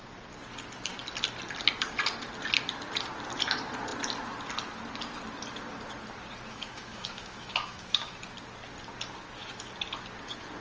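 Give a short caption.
A dog eating from a stainless steel bowl.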